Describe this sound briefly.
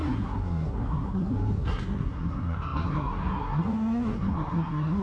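LS V8 engine of a BMW E36 drift car revving hard, its pitch climbing and dropping over and over as the throttle is worked, with tires squealing through the slides.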